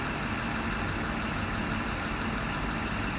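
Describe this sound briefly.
Vintage diesel railmotor's engine running steadily at idle as it stands at the platform about to depart.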